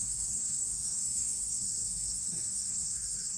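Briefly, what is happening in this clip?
Chorus of insects making a loud, steady high-pitched drone without a break.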